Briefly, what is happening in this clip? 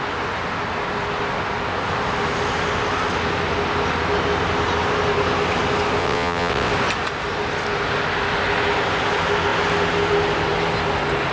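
Airbus A380-800's Rolls-Royce Trent 900 turbofans running at taxi power as the jet rolls past: a steady rushing jet noise with a steady whine running through it.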